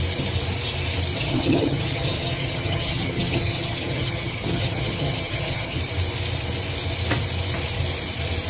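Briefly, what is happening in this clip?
Kitchen faucet running steadily into a sink, a continuous rush of water.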